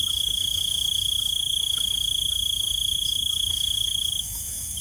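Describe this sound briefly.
Cricket trilling on one steady high-pitched note, broken by a few short pauses.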